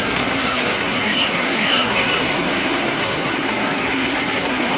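Automated side-loader garbage truck's diesel engine running steadily while its hydraulic arm lifts a wheeled cart, with a few short chirps about a second in.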